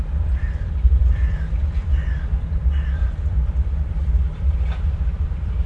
Punto Franco Vecchio, Molo, Trieste, Italy - sound in a concrete refuge
in a small concrete refuge at the waterfront, probably used to protect workers from strong waves
(SD702, DPA4060)